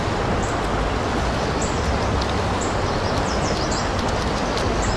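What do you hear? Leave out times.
Steady rush of flowing creek water.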